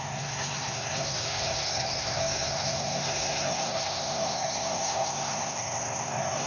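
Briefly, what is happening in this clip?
Stihl FS 94 R two-stroke string trimmer edging grass along a concrete sidewalk, running steadily at high throttle.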